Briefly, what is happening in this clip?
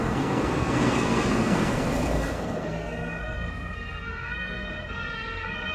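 German two-tone emergency-vehicle sirens (Martinshorn) on fire engines and an ambulance.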